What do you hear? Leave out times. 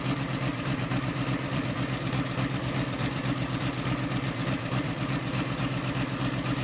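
V8 engine starting.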